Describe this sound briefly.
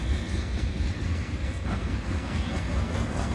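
Freight train cars rolling past close by: a steady low rumble of steel wheels on rail, with the clickety-clack of wheels over rail joints.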